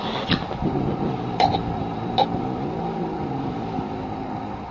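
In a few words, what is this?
cat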